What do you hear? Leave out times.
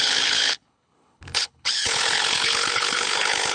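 Cordless drill driving long screws into cedar timber.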